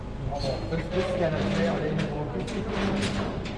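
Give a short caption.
Indistinct chatter of a small group over a low hum, with a few sharp metallic clanks and footsteps as people step into a steel mine shaft cage.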